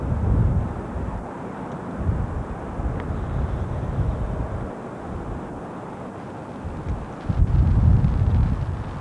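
Wind buffeting the camcorder microphone over a steady background hiss, with the strongest gusts about half a second in and again near the end.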